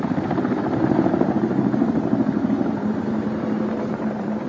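Tandem-rotor helicopter flying a low pass and banking steeply, its rotors beating in a rapid, even pulse over a steady engine hum. It grows louder over the first second and then holds.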